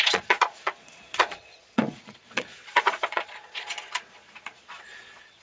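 Irregular clicks, taps and knocks of hand tools and engine parts being handled, as an ignition coil is worked loose to reach a spark plug.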